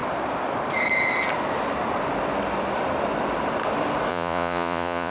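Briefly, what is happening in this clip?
Steady railway-platform noise as an ED4M electric train approaches from a distance.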